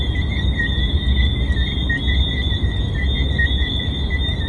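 Crickets chirping in a continuous night chorus, two steady high shrill tones, over a faint low rumble.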